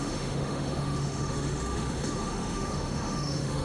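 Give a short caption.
Interior of a Neoplan AN459 articulated transit bus: the engine runs with a steady low hum and a constant thin high tone.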